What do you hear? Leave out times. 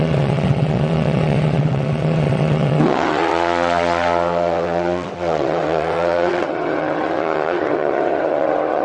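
Superbike engines on the drag strip.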